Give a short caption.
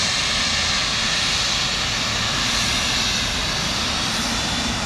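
Boeing 777F freighter's twin General Electric GE90 turbofans running at taxi power as the jet rolls slowly past close by: a steady jet whine over a broad rumble.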